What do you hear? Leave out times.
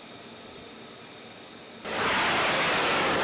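F-35C fighter's jet engine during a low pass over a carrier deck.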